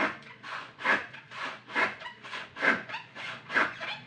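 Handsaw cutting wood in steady back-and-forth strokes, about two a second, with every other stroke louder.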